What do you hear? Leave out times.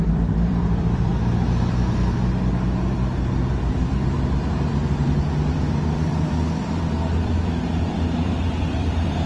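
Heavy diesel trucks labouring up a steep, wet hairpin climb: a steady low engine drone.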